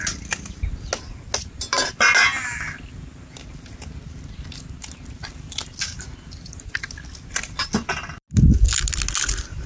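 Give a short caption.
Boiled balut (fertilised duck egg) shells being cracked and peeled by hand over a steel tray. Scattered sharp clicks and crackling as the shell breaks and bits drop onto the metal.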